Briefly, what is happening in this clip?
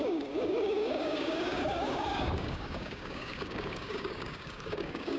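Sur-Ron electric dirt bike, a 72-volt build, ridden hard, heard from a camera mounted on the bike: loud wind rush and the rear tyre churning through dirt, with a whine that rises and falls as the rider works the throttle.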